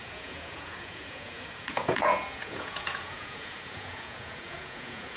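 Metal utensils clanking against a steel kadhai: a tight cluster of sharp, ringing clinks about one and a half seconds in, a few lighter clinks a second later, and one more near the end.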